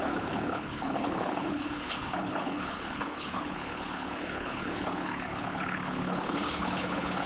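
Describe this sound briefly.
Industrial drum wood chipper with a chain-plate infeed conveyor running steadily, with a scatter of sharp clicks over the machine's hum.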